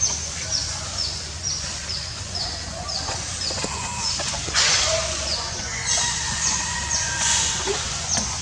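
An animal calling in a steady series of short, high chirps that each fall in pitch, about two a second, over a constant low hum.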